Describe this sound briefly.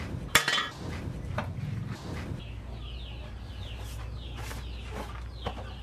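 Hammer blows ringing on a steel tractor disc-plough blade clamped in a vise.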